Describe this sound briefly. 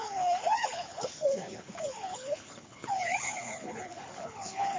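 A young child crying and whimpering on and off, in short, high, wavering cries.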